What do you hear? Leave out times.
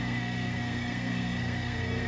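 Hot-air heat gun running with a steady hum, blowing on a laptop DC power jack to melt its solder for removal.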